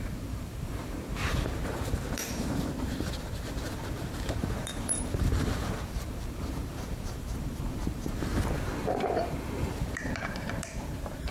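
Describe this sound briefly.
Hand tools clicking and scraping on metal fittings of a motorcycle engine: scattered sharp metallic clicks and light scrapes.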